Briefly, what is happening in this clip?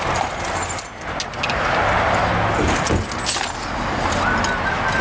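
A bunch of car keys jangling and clinking in a hand.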